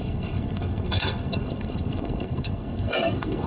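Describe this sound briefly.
A metal cooking pot clinking as it is handled while boiling water is poured from it into a freeze-dried meal pouch.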